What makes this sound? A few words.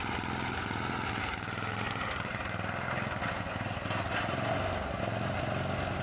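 lawn mower engine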